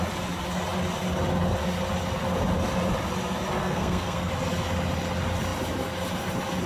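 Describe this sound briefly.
Kubota DC-105X combine harvester running: a steady low diesel engine drone with a constant mechanical wash over it.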